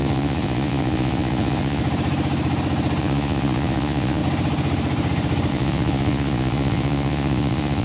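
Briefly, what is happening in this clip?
Engine of a wooden river motorboat running steadily at an even pitch, heard from aboard the boat.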